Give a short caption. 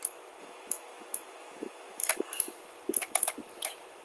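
Computer mouse buttons clicking, single clicks and quick clusters of two or three, over faint hiss with soft low thumps.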